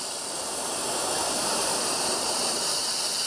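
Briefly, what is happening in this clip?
Brushless turbo fan from a bladeless hair dryer running at high speed, with the microphone at its intake: a loud, steady rush of air, the motor itself making almost no sound.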